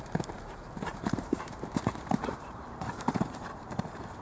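A horse's hooves striking the sand footing of an arena as it canters under a rider, in an uneven run of short strikes that are loudest about halfway through.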